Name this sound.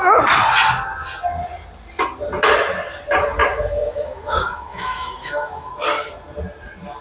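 weightlifter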